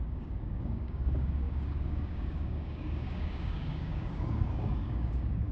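Low, steady rumble of street traffic that grows stronger about a second in, with the hiss of a vehicle passing and fading away around the middle.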